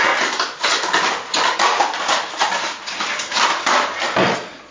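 Small objects clattering and knocking irregularly as someone rummages through a bathroom cabinet.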